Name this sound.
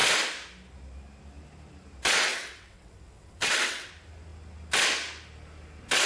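airsoft pistol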